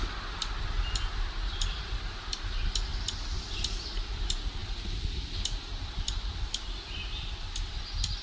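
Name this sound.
junco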